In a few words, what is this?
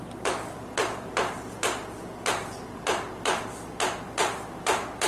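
chalk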